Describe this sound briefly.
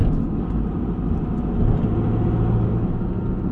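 Delivery van's engine and road noise heard from inside the cab while driving, a steady low rumble that rises and falls slightly with speed, with a few brief knocks.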